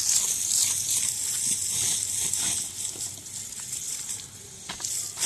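Water spraying from a hose over a concrete-block wall, wetting the blocks: a steady hiss with a light patter, and a couple of faint knocks near the end.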